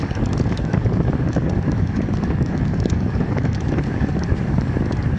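Wind and road noise buffeting the microphone of a camera moving along on a bicycle: a steady low rumble with rapid small crackling clicks all through.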